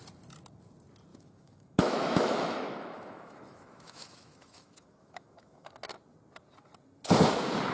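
Gunfire in a firefight: two loud shots about five seconds apart, each with a long rolling echo that fades over nearly two seconds, and faint scattered cracks in between.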